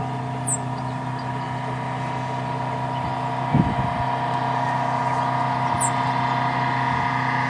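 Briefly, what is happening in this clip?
A motor engine running at a steady idle, a constant hum with several fixed pitches.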